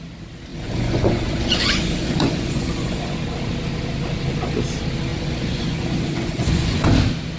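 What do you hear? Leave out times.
Two heavy thuds of a car's doors being shut.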